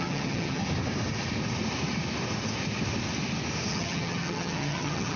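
Coaches of a Duronto Express passing at speed: a steady, loud rush and rumble of wheels on the rails.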